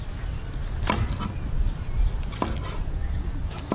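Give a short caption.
Cleaver striking a thick round wooden chopping board as a cucumber is cut into spears: sharp single chops, about a dozen at an uneven pace.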